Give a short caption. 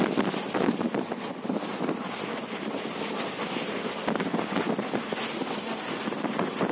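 Wind buffeting the microphone at the open window of a moving Indian Railways passenger train, over the train's running noise.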